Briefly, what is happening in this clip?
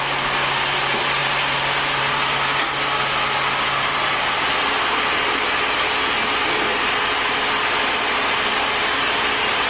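Diamond-blade core saw for splitting drill core running, a steady loud whirring noise.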